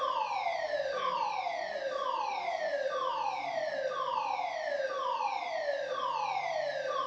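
Building evacuation alarm sounding: a loud siren tone that falls in pitch, repeated about once a second and fading near the end. It signals that everyone must leave the building.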